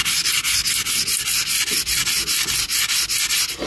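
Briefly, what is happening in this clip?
Abrasive paper on a small sanding block rubbed back and forth over the die-cast metal roof of a Dinky Toys Austin 1800, smoothing a JB Weld filler repair.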